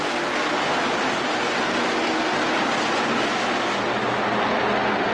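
A pack of IMCA hobby stock cars' V8 engines running on the dirt track, a steady, unbroken engine din.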